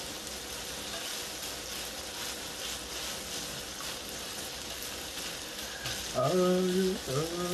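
Sliced sausage sizzling and frying in a nonstick skillet, a steady hiss with light crackling. About six seconds in, a voice starts humming a tune over it, louder than the frying.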